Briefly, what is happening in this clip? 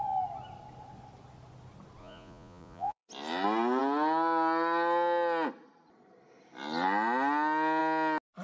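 An owl gives a steady whistled call.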